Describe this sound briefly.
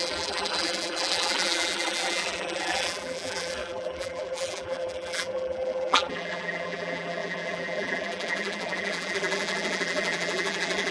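Bench bandsaw running with a steady motor hum, its blade cutting through thick wood as the piece is fed along a curve.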